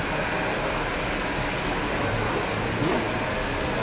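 Steady room tone of a large indoor storage hall: an even hiss with a faint low hum, no distinct events.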